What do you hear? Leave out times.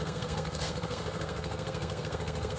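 Engine of a portable concrete mixer running steadily with a knocking beat, with occasional sharp clicks over it.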